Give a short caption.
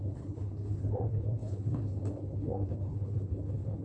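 A steady low background rumble, with a few faint taps and scuffs from cats' paws batting at a beetle on a hard stone floor.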